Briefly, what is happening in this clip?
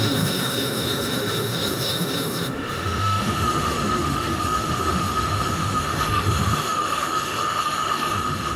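Tools rasping and scraping on a cast-iron engine block.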